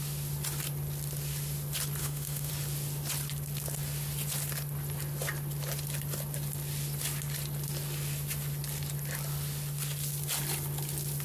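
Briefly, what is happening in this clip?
Cloud slime made with instant snow being squeezed, stretched and pulled apart by hand: soft tearing with many irregular sharp crackles and pops.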